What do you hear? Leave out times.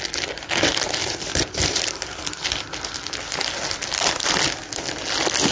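A thin, clear plastic sleeve crinkling and crackling as hands handle it over glossy paper magazines, with the paper rustling too; the crackles come irregularly throughout.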